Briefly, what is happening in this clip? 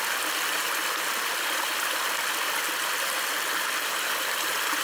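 Small mountain creek running over rocks: a steady rush and babble of water that stays even throughout.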